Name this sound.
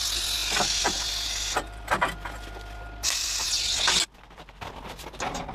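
TIG welding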